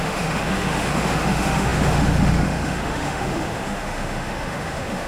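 Diesel passenger railcar rumbling past at close range, its engine and running noise growing to a peak about two seconds in, then slowly fading as it moves away.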